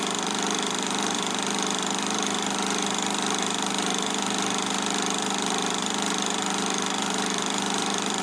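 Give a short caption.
A film projector running: a steady mechanical hum and whir with several fixed tones and no change in pitch or level.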